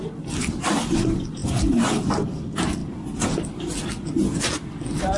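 Footsteps crunching on a gritted, snow-dusted sidewalk as several people walk, about two steps a second, with faint voices near the end.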